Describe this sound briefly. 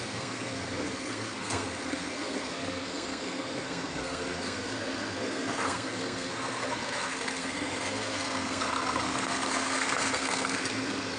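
Steady whine of the small electric motors of radio-controlled model trucks and construction machines running.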